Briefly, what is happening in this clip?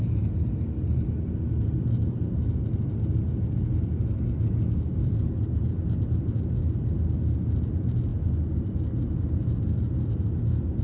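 Cabin noise inside a Boeing 737-800 rolling along the runway: a steady low rumble from its CFM56 turbofan engines and the airframe, heard through the cabin.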